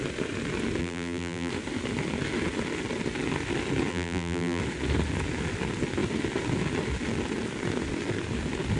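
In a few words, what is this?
rain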